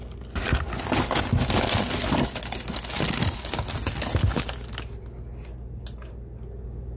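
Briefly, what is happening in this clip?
Plastic bags and packaging of medical supplies crinkling and rustling as they are handled inside a fabric bag.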